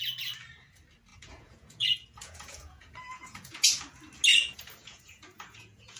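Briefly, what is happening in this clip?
Caged budgerigars and lovebirds giving short, shrill chirps and squawks, about a dozen in all, with quieter chattering between them.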